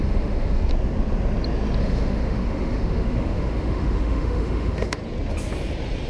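City street traffic: a steady rumble of passing cars, with a sharp click a little past four and a half seconds in and a brief hiss just after it.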